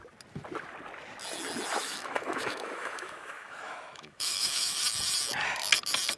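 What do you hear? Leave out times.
Water splashing as a hooked tarpon thrashes at the surface beside the boat.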